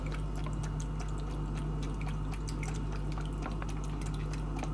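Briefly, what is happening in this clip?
Cat lapping water from a stainless steel bowl: a long, even run of small wet clicks from its tongue. A steady low hum lies underneath.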